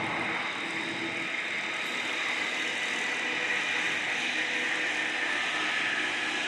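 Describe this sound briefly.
Twin Beech 18's two radial engines running at power as the aircraft pulls through a loop and levels out.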